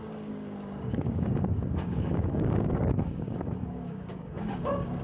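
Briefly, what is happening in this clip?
Kreidler Florett's 50 cc two-stroke moped engine running.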